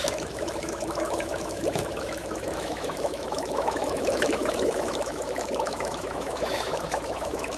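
Chopped dry ice bubbling in very cold water in a sink, a steady fizzing and gurgling with many small pops as the carbon dioxide gas comes off.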